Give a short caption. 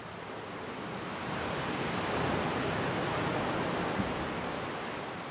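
Ocean surf.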